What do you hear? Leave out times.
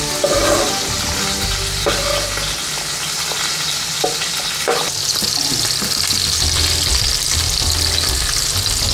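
Chicken breasts frying in olive oil in a pan, a steady sizzle, with several sharp knocks of a knife on a wooden cutting board as corn kernels are cut from the cob.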